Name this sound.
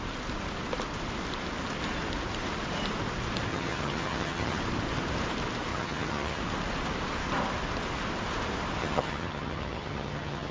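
rain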